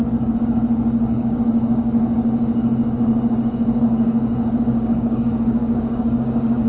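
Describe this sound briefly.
Steady low hum at one constant pitch.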